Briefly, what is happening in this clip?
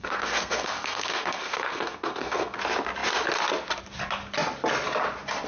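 A dog chewing and crushing an empty plastic bottle.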